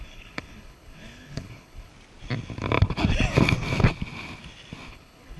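An indistinct voice for about a second and a half in the middle, over the low noise of a bicycle riding a gravel trail, with a few sharp knocks and rattles from the bike.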